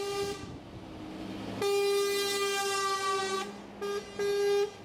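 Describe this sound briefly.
A convoy of trucks rolling past at low speed, their horns sounding again and again: some long blasts, some quick runs of short toots, over the steady noise of engines and tyres.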